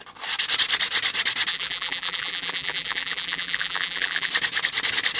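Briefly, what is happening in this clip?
Sandpaper rubbed against a wooden ring spinning on a drill press: a loud, scratchy rasp with a fast, even pulse.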